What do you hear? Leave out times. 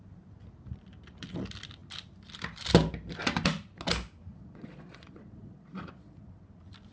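Irregular hard plastic clicks, snaps and crackles as a plastic Transformers Bumblebee figure is worked out of its clear plastic blister tray and handled, with the tray crinkling.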